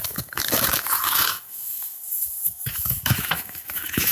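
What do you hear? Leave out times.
Paper cards and envelopes rustling and crinkling as hands rummage through a bag of them, in irregular bursts with a few sharp crackles.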